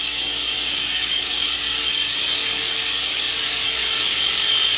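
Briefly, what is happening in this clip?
Ecoman Microgear Schweizer micro RC helicopter in flight.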